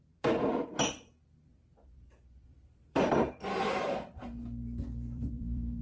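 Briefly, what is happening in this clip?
Glasses and mugs clinking and knocking as they are moved about and set down on cabinet shelves, in scattered strokes with short silences between.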